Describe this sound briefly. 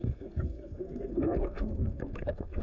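Water gurgling and sloshing around a camera dipped at and below the surface beside a small wooden boat, with many sharp knocks against the hull and net over a low rumble.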